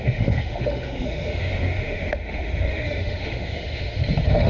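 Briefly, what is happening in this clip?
Muffled underwater bubbling of air escaping from Sea Trek diving helmets.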